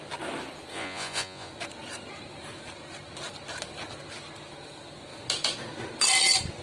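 A spoon scraping and pressing blended cucumber pulp in a mesh strainer to push the juice through, with scattered light clicks. Near the end come two sharp clicks and then a short, loud clatter of utensils.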